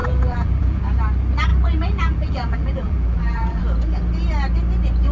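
Steady low drone of a tour bus engine heard inside the passenger cabin, with voices talking over it at intervals.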